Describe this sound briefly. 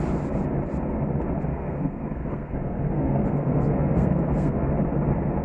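Tri-tip cooking on a gas grill: a steady rush of burner flame mixed with sizzling.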